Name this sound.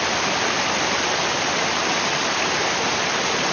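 rushing noise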